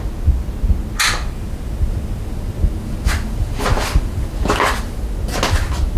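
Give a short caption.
A string of light knocks and clicks at uneven intervals.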